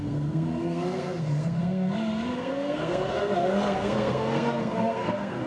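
Lamborghini Gallardo V10 engine accelerating hard away, its pitch steady and low at first, then climbing steadily through the middle before dropping back near the end.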